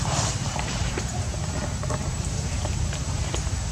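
Outdoor background noise: a steady low rumble with a short rustle about a third of a second in and a few scattered light clicks.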